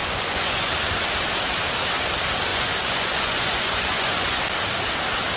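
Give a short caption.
Waterfall cascading over rocks into a pool, a steady rushing of water.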